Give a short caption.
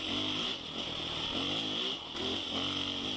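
Husqvarna 501 Enduro's single-cylinder four-stroke engine under way on a dirt trail, its pitch rising and falling over and over as the throttle is worked.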